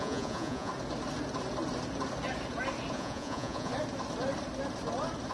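Leyland OPD2/1 double-decker bus's six-cylinder diesel engine idling steadily, with people chatting in the background.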